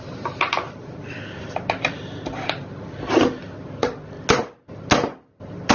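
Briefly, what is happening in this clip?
Metal parts knocked and clinked several times.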